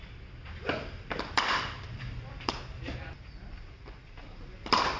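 Sharp cracks and knocks of a cricket ball on bat and pitch in a practice net, four of them, the loudest about five seconds in, with a brief voice in between.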